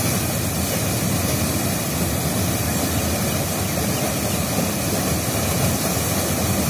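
Muddy floodwater pouring in a torrent through a gap in an eroded earth bank and crashing into churning water below: a steady, unbroken rush.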